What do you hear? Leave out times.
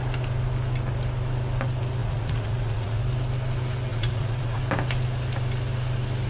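Flour-coated chicken pieces shallow-frying in hot oil in a frying pan.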